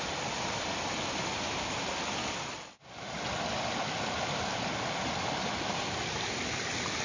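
Rushing water of a waterfall and its stream, a steady even rush that cuts out briefly about two and a half seconds in.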